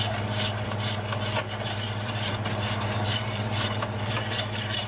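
Metal tongs stirring and scraping flour and melted butter around a stainless steel skillet as a roux is worked together, a rhythmic scraping of about three strokes a second over a steady low hum.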